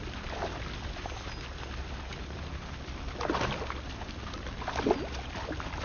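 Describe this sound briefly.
Steady pouring and splashing of a pond aerator fountain spraying water.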